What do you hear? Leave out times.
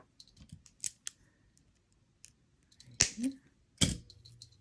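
Gold-tone paperclip-link jewelry chain clinking and jingling in the fingers in short, scattered bursts. There are small metallic clicks as a link is worked open to split the chain in half.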